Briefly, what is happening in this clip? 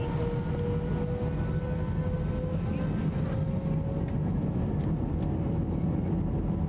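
Airbus A320's jet engines heard from inside the cabin on the takeoff roll.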